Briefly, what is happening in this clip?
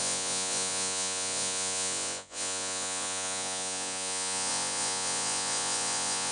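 Stuart Double 10V twin-cylinder model steam engine running fast on compressed air: a rapid, continuous clatter of exhaust beats with a strong airy hiss.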